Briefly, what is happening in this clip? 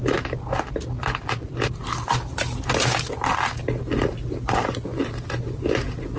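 Dry, flaky grey-green clay being bitten and chewed close up, giving a run of sharp, irregular crunches. A faint steady low hum runs underneath.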